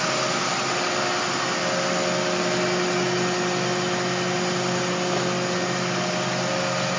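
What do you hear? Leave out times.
Diesel engine of a Magirus turntable-ladder fire engine running steadily at constant speed, powering the extended ladder.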